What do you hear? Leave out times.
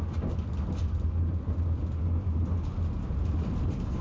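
Tram running along the track.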